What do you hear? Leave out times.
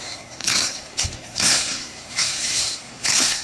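Machete cutting through dry bracken fern and brush.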